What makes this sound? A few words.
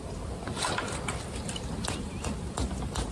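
clicks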